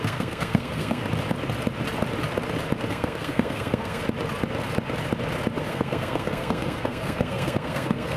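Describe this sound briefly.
Passenger hovercraft's engines, lift fans and twin ducted propellers running on the slipway with a rapid pulsing beat.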